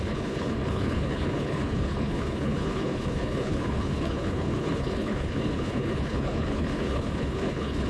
Ouistreham, France - Bunker Cloche 2
Through a hole of the "Bunker Cloche", Ouistreham, Normandy, France, Zoom H6
1 May 2016